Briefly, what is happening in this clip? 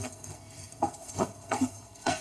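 Wooden spatula stirring and scraping fried rice in a non-stick frying pan, knocking against the pan in irregular clatters.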